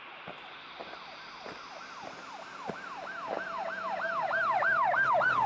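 An emergency-vehicle siren yelping in quick rising-and-falling sweeps, about three a second, growing louder to a peak near the end and then easing off into a steady held tone.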